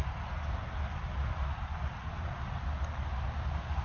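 Arriva Stadler passenger train approaching on the track, heard as a steady low rumble.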